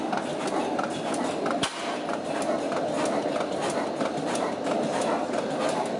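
Fielding & Platt stationary oil engine running, a steady mechanical din with an even, rapid clatter of knocks and two louder knocks, about one and a half seconds in and near the end.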